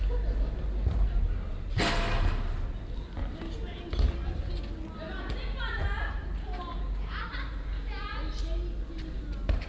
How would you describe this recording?
mittags auf dem innenhof, fussballspielende kinder, geschirrklappern und gespräche der gastronomiegäste, kleinkinder an den spielgeräten, soundmap nrw: topographic field recordings, social ambiences